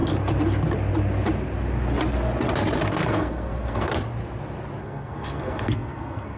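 Scraping and knocking from handling a plastic cassette toilet tank at its compartment in an RV's side wall. About five and a half seconds in comes a single sharp click as the hinged exterior access door is pushed shut.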